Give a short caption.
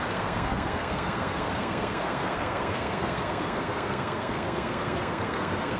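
Shallow mountain stream rushing steadily over rocks, a continuous even rush of water close by.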